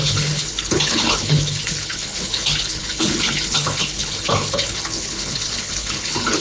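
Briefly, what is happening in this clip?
Indian halibut sizzling as it shallow-fries in hot oil in an aluminium pan, a steady hiss. A spoon basting oil over the fish clinks against the pan now and then.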